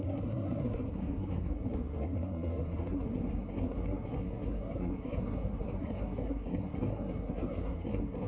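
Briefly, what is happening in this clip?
Engine idling steadily.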